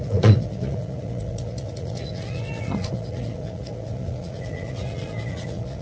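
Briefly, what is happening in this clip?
Domestic cat giving several short, high-pitched meows scattered through the half-minute.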